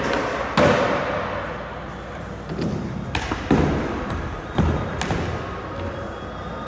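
Skateboard rolling, with several sharp clacks and thuds of the board striking the ground, the loudest about half a second in.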